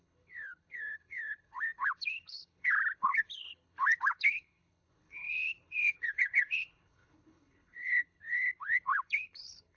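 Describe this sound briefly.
White-rumped shama calling and singing.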